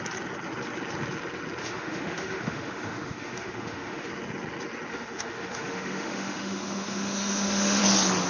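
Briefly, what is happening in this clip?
Road traffic and wind rush heard from a slow-moving electric scooter.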